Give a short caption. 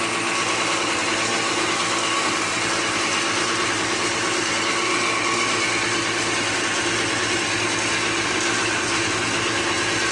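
A steady, unchanging mechanical hum.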